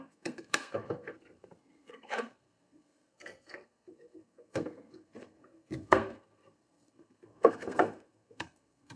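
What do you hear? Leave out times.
DDR3 memory modules being handled and pressed into a motherboard's DIMM slots: irregular plastic clicks and knocks in several clusters as the modules seat and the slot retention clips snap shut.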